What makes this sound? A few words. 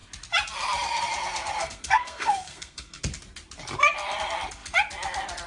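dog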